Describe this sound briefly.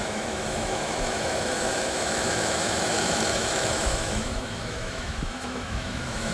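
Countertop blender running on high, puréeing cooked corn kernels in a little liquid, with no lid on the jar.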